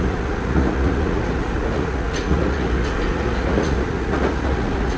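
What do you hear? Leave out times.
Heard from inside a Nagoya Municipal Subway 3000 series armature-chopper electric train running between stations: steady rolling noise with wheels clicking over rail joints and a faint steady hum from the traction equipment.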